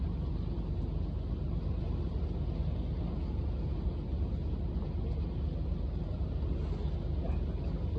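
Steady low rumble of a fishing boat's engine running while the boat is underway.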